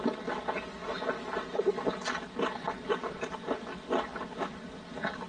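Sticky glazed meat being squeezed and pulled apart by hands in plastic gloves: irregular soft sticky sounds and glove crinkles, with a sharper click about four seconds in.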